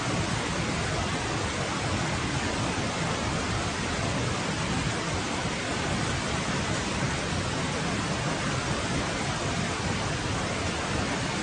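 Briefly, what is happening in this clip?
Winter forest stream flowing: a steady, unbroken rush of running water, fullest in its deeper tones.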